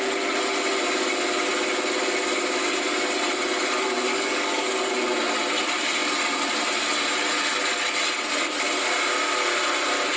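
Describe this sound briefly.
4x4 mud truck's engine running as the truck drives, heard from inside its caged cab.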